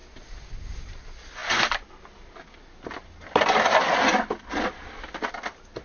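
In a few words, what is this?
trowel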